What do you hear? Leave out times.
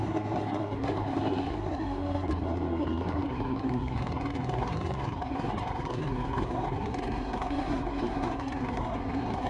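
Royal Enfield Himalayan's single-cylinder engine running steadily while riding in traffic.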